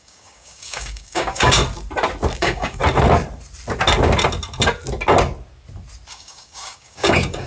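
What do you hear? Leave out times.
Irregular knocking, thudding and scraping on the snow-covered body of an old backhoe loader as a man works over its hood and engine area, clearing snow and handling its metal parts, in uneven bouts with short pauses.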